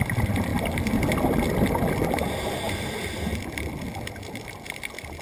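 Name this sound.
scuba bubbles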